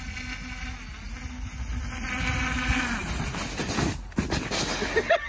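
Two 950 kV brushless motors with propellers on a remote-control inflatable raft buzzing with a steady high whine, strongest one and a half to two and a half seconds in, then stopping abruptly about three and a half seconds in. Near the end, short rapid bursts of a man laughing.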